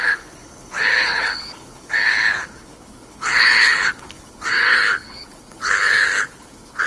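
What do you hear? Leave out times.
Little blue heron giving harsh squawks.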